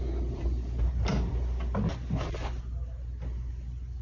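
A few sharp knocks, a little over a second in and again about two seconds in, over a steady low hum.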